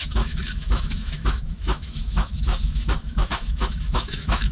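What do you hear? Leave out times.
Rustling and crackling of a cloth rag being twisted and wiped between nitrile-gloved hands: irregular small clicks and crinkles over a steady low rumble.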